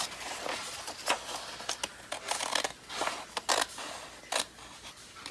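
Scissors cutting through a few sheets of paper at a time, a series of separate snips about a second apart with some paper rustle between them.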